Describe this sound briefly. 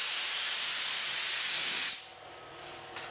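Gravity-feed paint spray gun hissing steadily as compressed air atomises paint.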